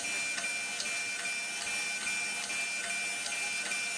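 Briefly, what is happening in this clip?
Reid surface grinder running with its abrasive wheel grinding steel parallels dry, without coolant spray: a steady hiss of grinding with a constant high tone from the spinning wheel.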